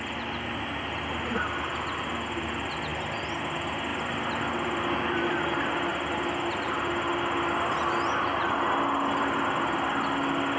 The Funny Farm, Meaford, ON, Canada - Octet - outdoor sound installation
Eight SM58 microphones in a tree, wired as tiny loudspeakers. Sound materials are birdsongs recorded in Ontario in 1951-52 by William WH Gunn. Zoom H2n with post EQ + volume tweaks.
26 August 2016